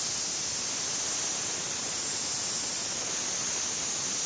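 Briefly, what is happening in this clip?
Handmade brass two-cylinder reciprocating model engine run on compressed air: the air starts and stops a few times with short loud blasts of hiss.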